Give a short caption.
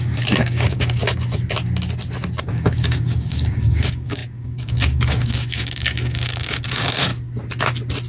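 Plastic tamper-evident packing tape on a cardboard box being poked and slit with a nail clipper's file: a string of sharp clicks and scratches.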